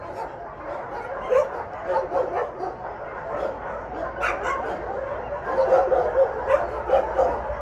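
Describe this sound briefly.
Many dogs barking and yipping, short overlapping barks keeping up continuously.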